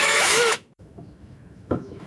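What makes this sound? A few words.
power tool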